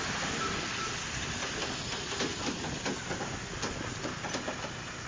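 Loaded trailers of a long road train carrying steel rails rolling past close by on a gravel road: steady tyre and running-gear noise with frequent sharp clicks and knocks.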